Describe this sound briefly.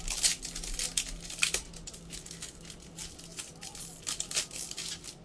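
Foil trading-card pack wrappers being torn open and crinkled by hand.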